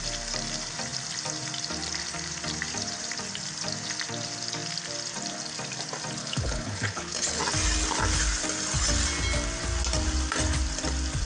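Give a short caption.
Freshly added sliced onions sizzling in hot oil in a pan, with a metal ladle scraping and clicking against the pan as they are stirred.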